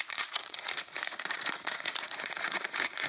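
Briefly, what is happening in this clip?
Clear plastic packaging bag crinkling as it is handled and the pens inside are pulled out. The crinkling comes in three long stretches.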